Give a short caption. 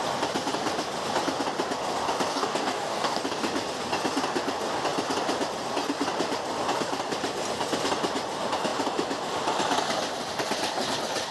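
ICF passenger coaches rolling past at a slow pace, their wheels clattering over the rail joints in a steady clickety-clack.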